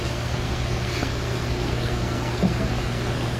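Steady hum and hiss of running room equipment such as a fan and dehumidifier, with a single faint knock about two and a half seconds in.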